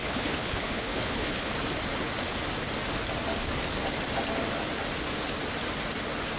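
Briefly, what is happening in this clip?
Heavy rain falling steadily: an even hiss of dense drops, flecked with many small drop ticks.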